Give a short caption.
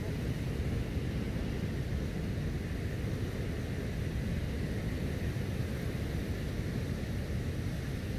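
Steady low rumble of wind buffeting the microphone, mixed with the wash of surf breaking on the beach.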